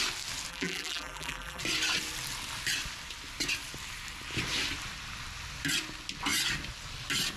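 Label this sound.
frying food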